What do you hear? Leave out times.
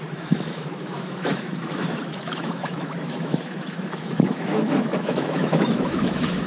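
Electric trolling motor on the bow of a small boat running, its propeller churning the water, with light knocks and splashing.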